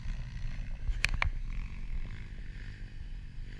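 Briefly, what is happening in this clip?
Several 140cc pit bikes, small single-cylinder four-stroke engines, revving up and down as they ride a dirt track.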